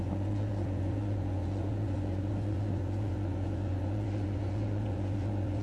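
Steady low electrical hum with faint background hiss.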